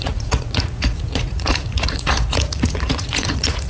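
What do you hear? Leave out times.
Close-miked chewing of octopus and rice balls in spicy sauce: a steady run of wet, sticky mouth clicks and smacks.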